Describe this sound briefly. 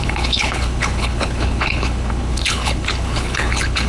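Close-miked chewing of grilled pork belly, with many short wet mouth clicks and crunches.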